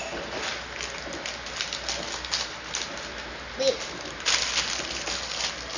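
Handling of a Lego set's packaging: a plastic bag of pieces rustling and crinkling, with many light clicks and taps against the cardboard box and table, and a louder crinkle near the end.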